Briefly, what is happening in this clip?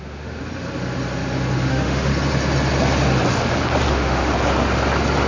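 Jeep Liberty SUV engine idling steadily.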